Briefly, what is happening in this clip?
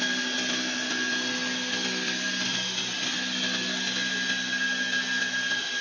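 Trolley belt sander grinding a weld seam flat on metal sheet: the electric motor and abrasive belt run steadily under load, giving a constant hum and whine over a grinding hiss.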